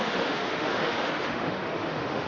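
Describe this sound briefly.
Recorded ocean surf played through speakers built into a sculpture.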